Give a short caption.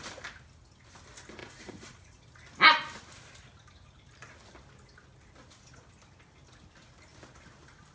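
Two Siberian Huskies, a puppy and an adult, playing: scattered light scuffles and paw thumps.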